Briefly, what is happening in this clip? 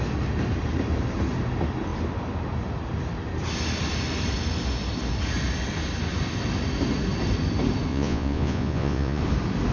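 Freight train's boxcars and tank cars rolling past with a steady low rumble.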